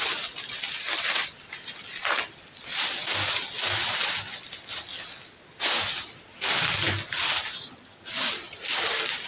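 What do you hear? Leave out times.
Dried birch branches and their leaves rustling and crackling as they are handled and laid out in bunches, in uneven bursts, with a few sharper snaps along the way.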